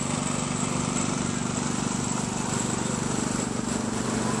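Small antique farm tractor engines running steadily as the tractors drive slowly past close by, a continuous low engine hum.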